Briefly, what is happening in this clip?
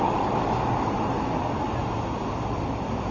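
Steady low rumble of city traffic.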